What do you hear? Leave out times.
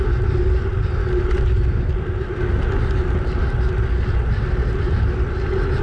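Wind buffeting the microphone of a bicycle-mounted camera while riding at about 30 km/h, a steady low rumble with a faint steady hum underneath.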